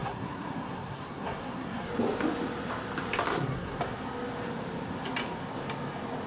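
Steady background noise of a workroom with a few light clatters and knocks as a knife is set down and a metal spatula and plastic tub are handled, the loudest knocks a little past the middle.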